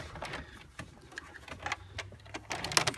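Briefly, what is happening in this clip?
Plastic clicks, rattles and rustling from a wiring harness and its connectors being handled and plugged in while the Parrot MKi9100 hands-free kit's head unit is connected.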